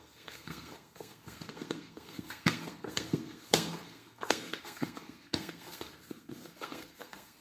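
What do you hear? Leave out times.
Hands working a ball of pizza dough around a plastic mixing bowl, pressing it against the sides to pick up the stuck flour: soft handling noise broken by irregular sharp knocks and taps of the plastic bowl.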